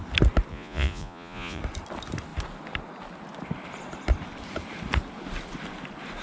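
A hiker's footsteps on a packed-dirt forest trail: uneven soft thuds, bunched more closely in the first half.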